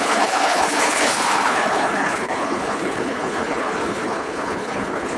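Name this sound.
car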